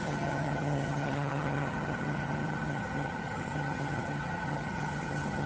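Steady mechanical hum and rumble with a few constant tones running through it, unchanging throughout.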